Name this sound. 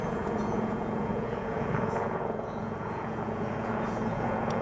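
helicopter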